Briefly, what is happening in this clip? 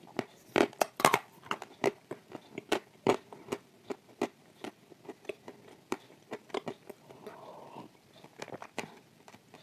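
Close-up crunching and chewing of hard, crumbly Turkistan-tile edible clay in the mouth: a steady run of irregular sharp crunches.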